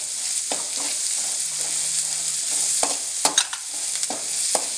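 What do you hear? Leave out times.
Chopped onion and spices frying in hot coconut oil with a steady sizzle.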